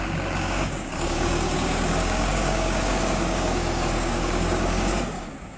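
Belarus MTZ-510 tractor's diesel engine working hard under load as it pulls away with a trolley heaped with soil, blowing black smoke. The engine note gets louder a little over half a second in and holds steady, then falls away sharply about four and a half seconds in.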